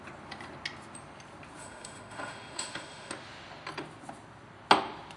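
Light metal clicks and clinks from a steel bench vise being tightened around the polisher's part, with one sharp metal clank about five seconds in.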